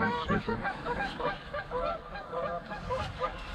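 A flock of geese honking: many short calls overlapping, faint and steady in rate.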